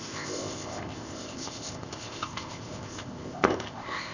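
Whiteboard eraser rubbing across a whiteboard in quick back-and-forth strokes. A single sharp knock comes about three and a half seconds in.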